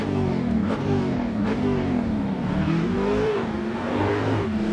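Car engine revving hard and accelerating through the gears. Its pitch climbs and drops back several times, as at gear changes, then levels off near the end.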